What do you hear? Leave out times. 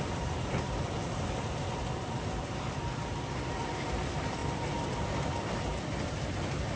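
Meccanotecnica Multiplex gathering and Aster 220SA book-sewing line running.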